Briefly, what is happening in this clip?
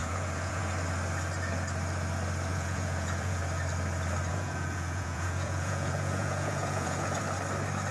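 Caterpillar D3C XL Hystat crawler dozer's six-cylinder Cat 3046 diesel engine running steadily as the machine travels and turns.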